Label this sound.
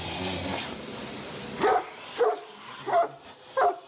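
dog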